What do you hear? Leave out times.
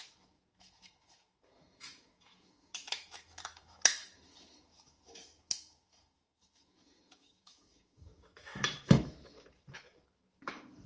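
Hands handling a camera and its packaging: scattered clicks, taps and rustles.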